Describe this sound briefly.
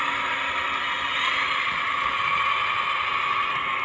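Digitrax SDH186MT sound decoder in a KATO HO-scale DE10 model locomotive, playing recorded DE10 diesel engine sound through its small 28 mm speaker as the model runs along the track.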